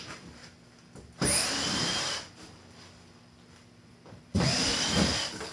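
Cordless drill run in two short bursts about three seconds apart, its motor whine climbing as it spins up, backing screws out of an old refrigerator's cabinet.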